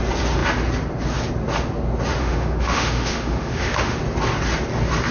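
Wired satin ribbon rustling and crinkling in a string of short bursts as hands handle and fold it, with a soft thump near the end.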